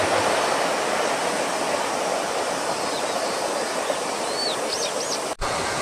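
Fading rumble of a receding Izukyu 8000 series electric train, with a few short bird chirps about four and a half seconds in. Near the end, after a brief dropout, the rising sound of a 251 series Super View Odoriko train approaching.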